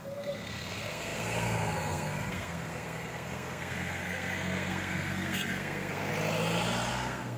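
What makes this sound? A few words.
traffic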